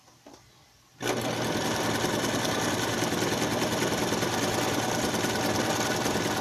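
Electric sewing machine starting suddenly about a second in and then running at a steady speed as it sews a zigzag stitch.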